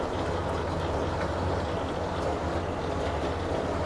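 1937 Leyland turntable ladder fire engine's engine idling with its power take-off engaged: a steady, even low drone.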